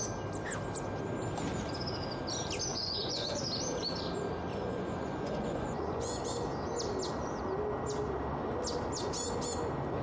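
Small songbirds chirping and twittering. Quick high warbling phrases come in the first few seconds, and short, sharp repeated notes follow in the second half.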